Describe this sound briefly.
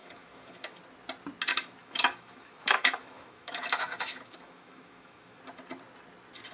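Irregular small clicks and taps of screws and small metal hardware being handled and fitted into a 3D printer's motor mount on an aluminium extrusion frame.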